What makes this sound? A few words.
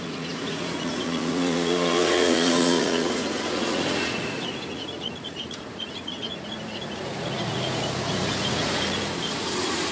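motorcycle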